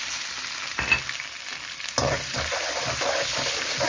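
Fried onions and freshly added ginger-garlic paste sizzling in hot oil in a pan. There is a knock about a second in, and from about two seconds in the mixture is stirred, with the utensil scraping the pan in repeated strokes.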